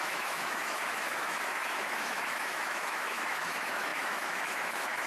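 Audience applauding, a dense, steady clapping at the close of a speech.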